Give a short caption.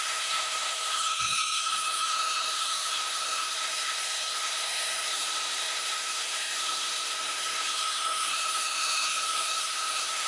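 Arbortech Mini Pro carving tool running with a steady high whine as its small disc cuts grooves into a wooden board.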